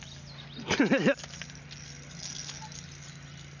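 A fishing cast about a second in: a brief rattling swish of rod and line running off the reel, with a short wavering voiced sound at the same moment. Fainter rustling follows, over a low steady hum.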